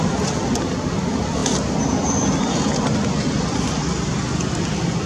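Steady outdoor background rumble, with a few faint, brief high chirps about two seconds in.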